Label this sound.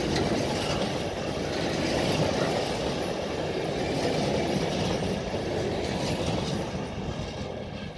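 passenger train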